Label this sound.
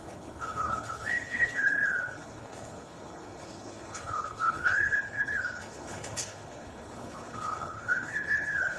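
whistling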